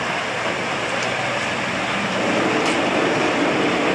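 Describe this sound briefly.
Steady din of fire truck engines running in the street, with distant voices.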